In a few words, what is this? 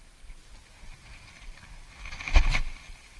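fishing cast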